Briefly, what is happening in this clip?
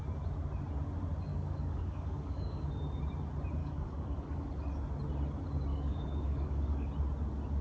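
Outdoor ambience: a steady low rumble with faint, short high chirps scattered throughout.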